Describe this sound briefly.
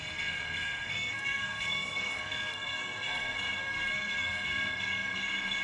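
Railway level crossing warning bells ringing steadily, a bright ringing tone that pulses in loudness.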